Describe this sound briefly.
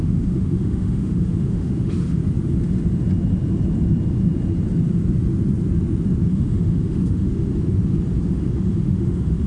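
Steady low rumble of an Airbus A330-300's engines and rushing air, heard from inside the economy cabin as the airliner climbs after takeoff.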